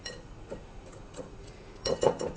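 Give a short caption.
Wire whisk stirring a dry flour mixture in a bowl, with a few light ticks of the wires against the bowl.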